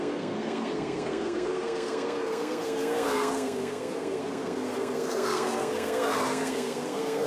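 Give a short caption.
NASCAR Camping World Truck Series race trucks' V8 engines running at speed around the track, the engine pitch wavering as they lap. Trucks pass close several times, each pass a brief surge in the sound.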